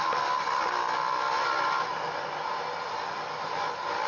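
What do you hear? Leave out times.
Dirt bike engine faintly idling.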